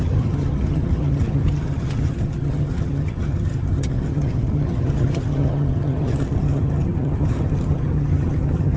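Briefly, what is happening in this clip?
Cab noise of a moving 1996 Ford F350 with the 7.3 Powerstroke diesel: a steady, loud, low rumble of engine and tyres on a snowy road.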